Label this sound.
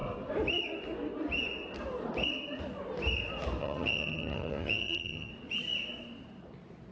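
whistle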